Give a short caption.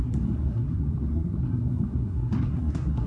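Steady low room rumble with many scattered small clicks spread irregularly through it.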